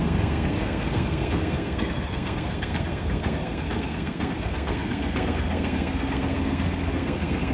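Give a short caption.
Motor vehicle engines idling in street traffic: a steady low engine sound with no sharp events.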